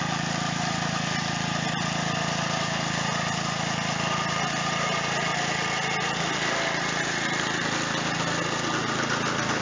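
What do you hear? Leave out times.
Small petrol engine of a VARI two-wheel tractor running steadily under load, driving a Samson-56 drum mower through tall grass.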